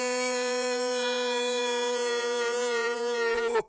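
A man holding a long 'siuuu' shout, the Cristiano Ronaldo goal-celebration cry, on one steady pitch. It wavers and breaks off near the end, and a short rising-and-falling call follows.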